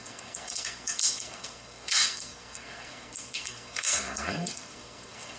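Foil wrapping being peeled and torn off a wine bottle's neck by hand: scattered crinkles and small clicks, with two sharp cracks, one a little under halfway through and one about three quarters of the way in.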